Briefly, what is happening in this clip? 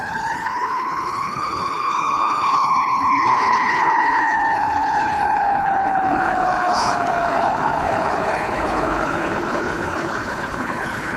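Responding fire engine's sirens.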